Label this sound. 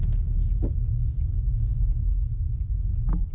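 van interior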